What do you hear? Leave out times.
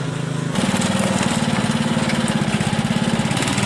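Small petrol engine of a Muck Truck powered wheelbarrow running steadily.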